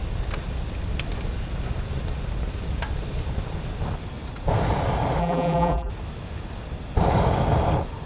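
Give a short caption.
Campfire burning with a low rumble and a few sharp crackles.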